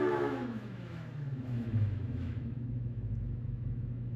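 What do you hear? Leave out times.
Polaris RZR Pro R 2.0-litre four-cylinder engine, breathing through an EVO header and muffler, pulled under load on an engine dyno in a full-throttle power sweep.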